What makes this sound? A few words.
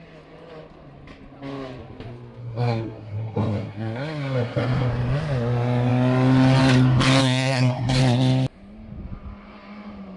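rally car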